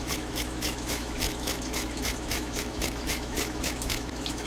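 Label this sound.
scissors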